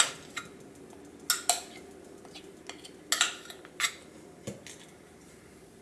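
A spoon clinking and scraping against a glass measuring cup and a stainless steel mixing bowl while melted white chocolate is scraped out of the cup: about eight short, scattered clinks.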